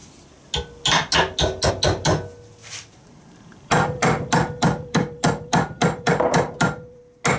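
Hammer striking a thin metal furniture corner bracket clamped in a bench vise, bending a small offset into it. Three runs of quick blows, about four a second, with short pauses between, and a steady metallic ring under the later runs.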